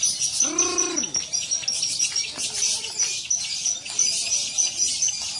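Many caged lovebirds singing at once in a dense, high-pitched chatter, with a steady string of short, sharp chirps running through it. A man's voice calls out briefly about a second in.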